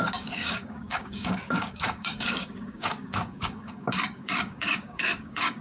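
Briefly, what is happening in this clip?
Wooden pestle and metal spoon working papaya salad in a clay mortar.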